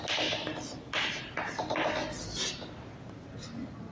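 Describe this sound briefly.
Chalk writing on a chalkboard.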